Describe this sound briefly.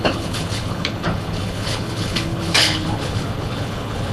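Dishes and cutlery clinking at irregular intervals in a restaurant.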